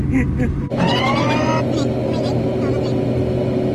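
Car driving, heard from inside the cabin: steady road and engine rumble. About a second in, a rising whine lasts under a second.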